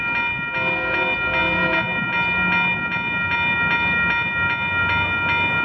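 Railroad grade-crossing warning bell ringing steadily, about two and a half strokes a second. A lower train horn chord sounds briefly about half a second in.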